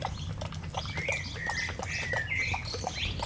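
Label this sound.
dog drinking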